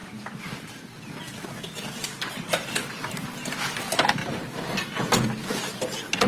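Scattered knocks and clatter of people moving about and handling instruments, with low voices murmuring near the end.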